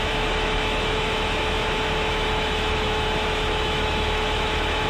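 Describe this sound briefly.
450-size RC helicopter's motor and rotor whine, picked up very loud by a camera mounted on the helicopter itself.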